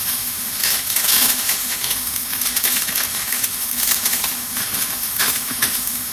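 Pork cubes frying gently in a nonstick wok over a low gas flame: a faint, steady sizzle with scattered ticks and crackles.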